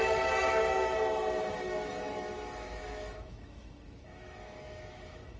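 Horn of a passing Norfolk Southern GE AC44C6M freight locomotive, sounding a long, steady chord that fades and cuts off about three seconds in. After it comes the lower rumble of double-stack intermodal cars rolling by.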